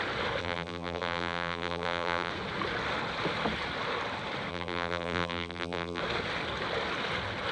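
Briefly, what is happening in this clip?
Water splashing and sloshing around a dragon boat, with wind noise on the microphone.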